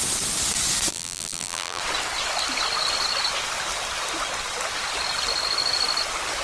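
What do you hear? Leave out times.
Wood campfire crackling.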